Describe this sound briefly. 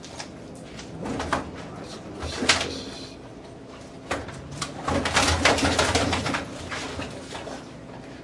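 Plastic bag rustling and short knocks as bass are tipped from a bag into a plastic weigh basket on a scale.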